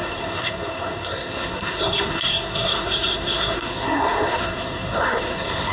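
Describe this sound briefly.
Birds chirping and chickens clucking.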